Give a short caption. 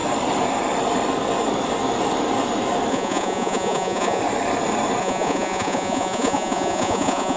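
Handheld torch flame burning steadily on its minimum setting, a loud, even rushing hiss played over wet acrylic paint to bring up cells.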